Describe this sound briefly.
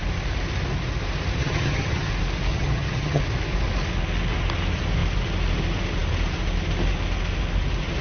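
Heavy rain beating on a 2006 Ford Freestar minivan's windshield and body, with its tyres on the soaked road and a steady low rumble, heard from inside the cabin.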